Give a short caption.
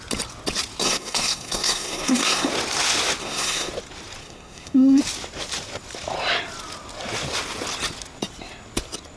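Hands scraping and scratching in dry, crumbly soil and dry twigs, digging out a root tuber. The scratching and rustling come in irregular bursts, with sharp clicks of dirt and sticks.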